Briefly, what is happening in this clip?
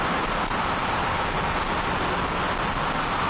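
Steady road and wind noise inside a car's cabin travelling at highway speed, an even rushing hiss that does not change.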